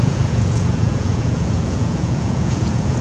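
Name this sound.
ambient noise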